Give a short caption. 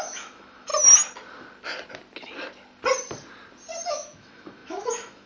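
A dog whining and yipping excitedly over her rattle ball, many short cries sliding up and down in pitch.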